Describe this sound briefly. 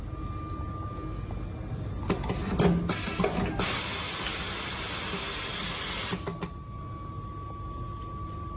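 Semi-automatic pneumatic wire stripping and soldering machine working.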